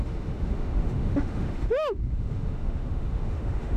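Wind rushing over the microphone with the rumble of a Yamaha NMAX scooter riding at about 90 km/h. A short rising-then-falling "hu!" whoop comes about two seconds in.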